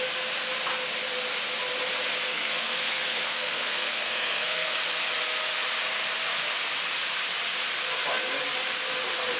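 Model trains running on a layout: a steady hiss of wheels and motors with a faint steady hum beneath, unchanging in level.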